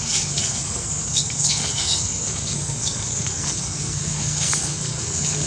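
Steady high-pitched insect drone in the forest, with a few short high chirps or squeaks scattered through, a cluster in the first couple of seconds and one more near the end, over a faint low steady hum.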